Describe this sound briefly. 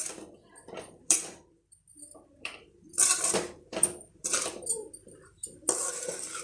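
A spoon scraping and clinking against a metal kadai as amaranth greens are stirred, in many short, irregular strokes with some longer scrapes.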